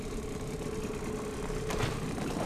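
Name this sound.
outboard motor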